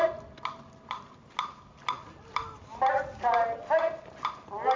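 Many marchers' feet striking the asphalt together in step, about two steps a second, with mass shouts of voices between the steps.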